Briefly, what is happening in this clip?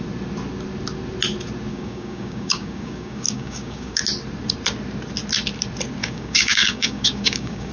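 Small plastic jar of nail gel being unscrewed and its foil-like inner seal handled and peeled.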